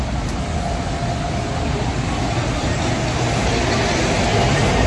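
Street traffic: a motor vehicle running close by, a steady rumble and hiss with a faint engine tone, growing slightly louder.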